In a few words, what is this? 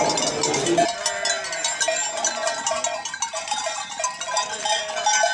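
sheep bells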